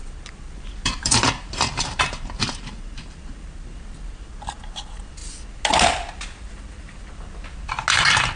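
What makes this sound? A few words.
toy knife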